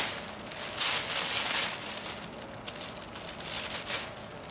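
Thin plastic carrier bag crinkling and rustling as a Bengal kitten burrows and paws inside it. There is a loud burst at the start, another lasting most of a second from about a second in, then a few softer rustles.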